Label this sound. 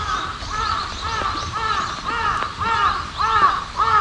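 crow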